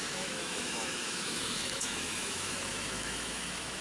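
Indistinct background voices over a steady low rumble.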